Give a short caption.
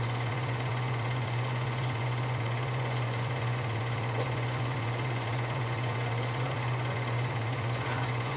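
8mm film projector running: a steady motor hum with a mechanical whirr that does not change.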